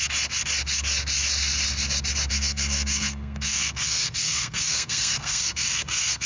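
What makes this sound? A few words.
sanding sponge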